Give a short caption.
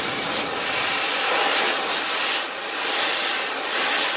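Oxy-fuel cutting torch hissing steadily as its flame cuts through a steel knife blank.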